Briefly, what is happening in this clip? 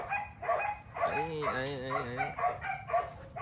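Belgian Malinois dog whining and yipping in quick, short, repeated cries.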